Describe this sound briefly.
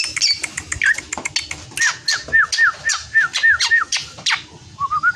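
Juvenile drongo singing: fast, chattering series of high notes alternating with runs of short down-slurred whistles lower in pitch, broken by a couple of brief pauses.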